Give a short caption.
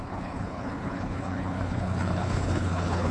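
Diesel concrete mixer truck driving past on a road with passing traffic.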